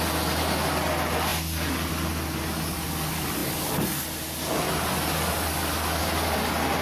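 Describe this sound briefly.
Carpet-cleaning extraction wand drawn across wet carpet.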